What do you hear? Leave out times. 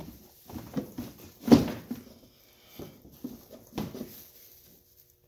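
A cover piece being bent and worked out of the truck's wheel-well area by hand: irregular scrapes and knocks.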